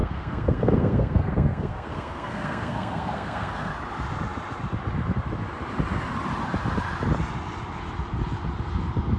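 Wind buffeting the microphone in gusts, with road traffic passing; through the middle, a vehicle's road noise swells and fades.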